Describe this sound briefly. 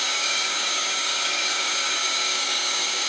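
DMG Mori Sprint 42/8 CNC Swiss lathe's live (driven) tool spindle running at constant speed: a loud, steady, high machine whine.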